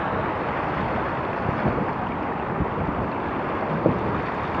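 Wind buffeting the action camera's microphone over the steady rush and slap of water along a Laser Radial dinghy's hull under sail in choppy water, with a few brief thumps.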